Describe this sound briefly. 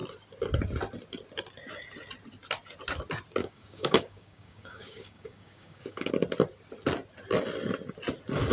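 Rustling, rubbing and scattered clicks of things being handled and rummaged through while the phone is moved around.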